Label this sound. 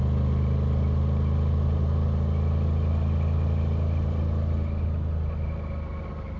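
motorcycle engine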